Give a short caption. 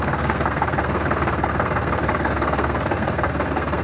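John Deere 5405's three-cylinder diesel engine idling steadily on the parked tractor.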